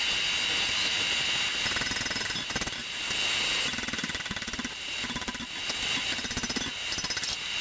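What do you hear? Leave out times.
Hand hammer striking hot 5160 steel on an anvil, in two runs of blows.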